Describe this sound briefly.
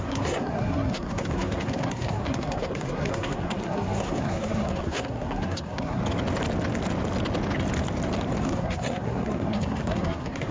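Mukbang eating sounds sped up: a dense, continuous stream of wet chewing, smacking and squishing clicks as a person eats saucy rice and palak paneer by hand.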